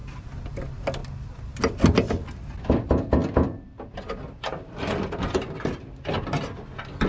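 Sheet-steel wheel-well panel of a Nissan Gloria being pried and pulled apart from the body at its drilled-out spot welds: a series of irregular metal knocks, clunks and scrapes as the panel flexes and works free.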